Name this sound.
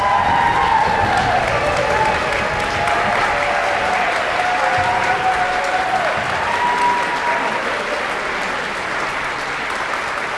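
applause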